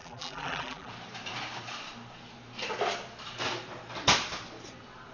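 Whipped cream being squeezed from a piping bag onto a waffle: several short noisy swishes over a steady low kitchen hum, with one sharp click about four seconds in.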